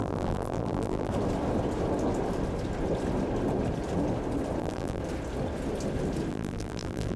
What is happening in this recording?
Sound effects > Natural elements and explosions
RAIN Thunder gutter flowing water drips
Moderate rain on a metal roof recorded from the outside with water drips into puddles and thunder roll recorded with a Zoom H6